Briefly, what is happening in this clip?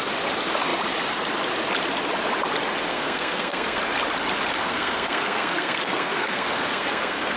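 Shallow river running over stones: a steady babble of flowing water.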